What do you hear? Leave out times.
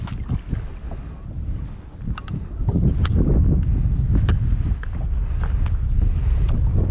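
Wind noise on the microphone over moving water, with scattered short knocks and clicks from handling rod and gear on a kayak while a hooked fish is being played.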